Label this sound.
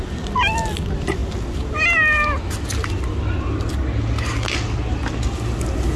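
cat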